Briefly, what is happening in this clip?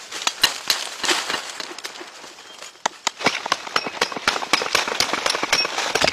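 Sharp knocks of a tool striking and chipping into a hard, dried-earth termite mound.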